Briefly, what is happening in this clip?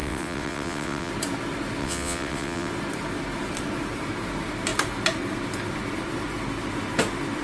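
Ceramic spoon clicking against a clay pot a few times as watercress is stirred into simmering soup, over a steady low rumble of kitchen background noise.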